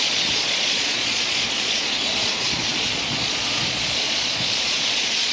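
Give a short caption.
A large flock of roosting birds calling all at once in and over a street tree, the many calls blurring into one steady, high chattering hiss.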